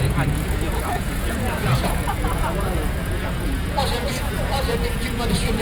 Opposed to nuclear power plant construction, Binaural recordings, Sony PCM D50 + Soundman OKM II